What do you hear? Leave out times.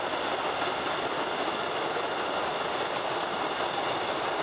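Cave mini-train running steadily along its track: a continuous rumble and rattle of the cars' wheels on the rails, with faint high steady tones over it.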